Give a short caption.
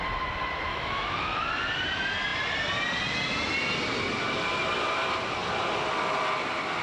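Lockheed C-5 Galaxy's TF39 turbofan engines whining as they spool up.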